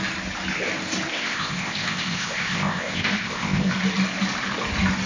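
Steady running water from a small garden fish pond, an even hiss, with a low steady hum underneath.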